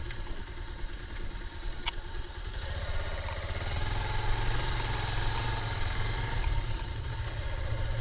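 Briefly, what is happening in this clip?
Sport motorcycle's engine running at low speed on a rough dirt track, over a steady low rumble of wind and road on the microphone.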